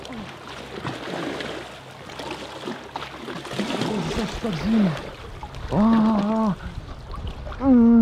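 Sea water splashing and sloshing around a swimmer close to the microphone, followed by short wordless vocal noises from the swimmer in the very cold water and then a held one-note cry of about a second, the loudest sound, near the end.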